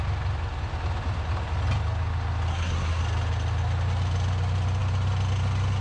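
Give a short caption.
Engine of a modified off-road 4x4 running steadily as the vehicle crawls along a muddy trail.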